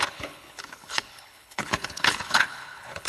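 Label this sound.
clicks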